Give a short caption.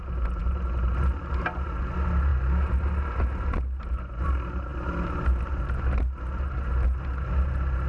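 Off-road vehicle's engine running steadily while driving a rough dirt trail.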